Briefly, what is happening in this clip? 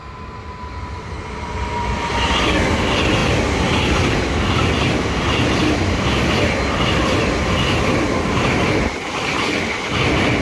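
SBB ICN electric tilting train passing through at speed.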